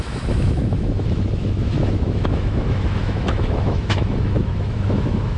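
Wind buffeting the microphone in a steady low rumble, over water rushing and splashing along the hull of a sailing yacht under way.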